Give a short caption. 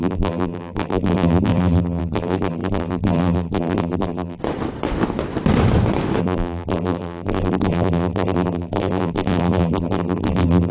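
Aerial fireworks display.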